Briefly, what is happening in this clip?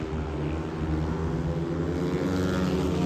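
Speedway bikes' 500cc single-cylinder methanol engines racing around the track. The sound swells as a bike passes close by.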